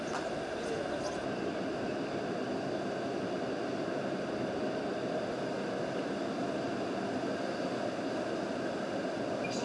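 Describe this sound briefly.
Flood-swollen, silt-laden river rushing with a steady roar.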